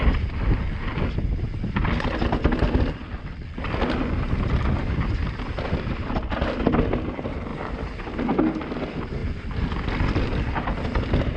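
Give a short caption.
Santa Cruz Megatower full-suspension mountain bike descending a rough trail at speed: tyres rolling and skidding over dirt and rock, with frequent knocks and rattles from the frame, chain and suspension over impacts, and a low rumble of wind on the action camera's microphone.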